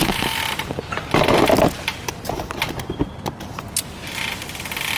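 Handling noise and fabric rustling close to the camera's microphone as it is moved and adjusted, in two loud bursts in the first two seconds and a softer one near the end, with scattered sharp clicks throughout.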